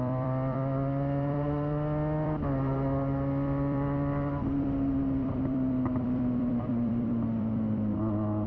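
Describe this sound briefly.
Motorcycle engine running under way.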